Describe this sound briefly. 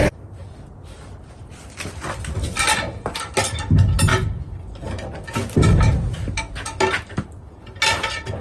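Compact tractor engine running steadily while its grapple sets a log down.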